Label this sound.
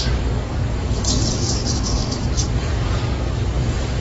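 straight razor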